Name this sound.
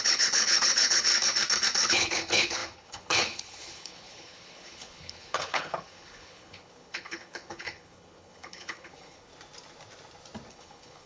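file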